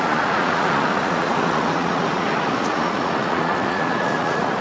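Steady traffic noise of a busy city street: a constant wash of passing vehicles, with a faint thin tone entering near the end.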